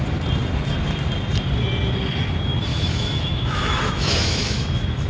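Steady low background rumble with a few short, forceful breaths, a couple of seconds in and again around the fourth and fifth seconds, as a powerlifter braces over a loaded barbell before a deadlift.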